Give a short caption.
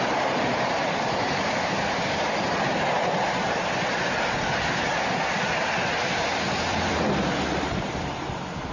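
Express train of red passenger coaches running through a station at speed.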